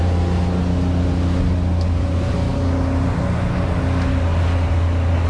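Twin engines of a Hydra-Sports 28 Vector boat running steadily under way, a deep even drone, under a constant rush of water and wind against the hull and enclosure.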